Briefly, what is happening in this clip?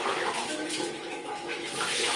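Water splashing as a child pours mugfuls of water from a plastic mug over himself and into a plastic bucket, echoing in a small tiled bathroom.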